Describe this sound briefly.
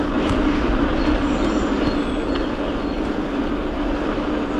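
Mountain bike rolling along a trail on Maxxis Forekaster and Aspen tyres: a steady hum over a rushing noise.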